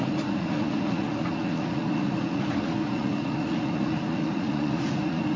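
Steady hum of an appliance fan, with a faint high whine held over it and a few faint light clicks.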